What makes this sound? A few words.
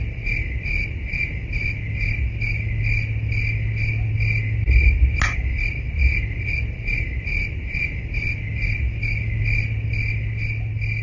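cricket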